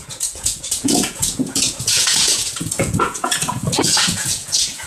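Puppies and a dog play-fighting on a hardwood floor: quick scuffling and clicking of paws and claws, with a couple of short yips.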